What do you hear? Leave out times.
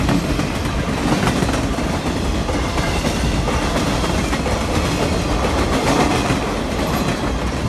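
Freight cars of a CSX mixed freight train rolling past close by: a steady loud rumble of steel wheels on the rails, with repeated clicks throughout.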